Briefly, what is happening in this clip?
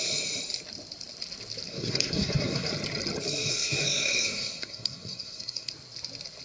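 Scuba diver breathing through a regulator underwater.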